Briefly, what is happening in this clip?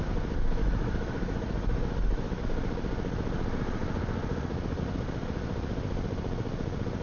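Car interior driving noise picked up by a dashcam: steady engine running and tyre hiss on a wet road.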